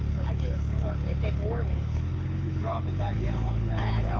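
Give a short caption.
Jeep Cherokee XJ engine running under load as it crawls up a rock ledge.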